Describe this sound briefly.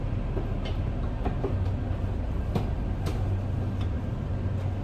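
Chinese cleaver slicing marinated cuttlefish on a thick wooden chopping block.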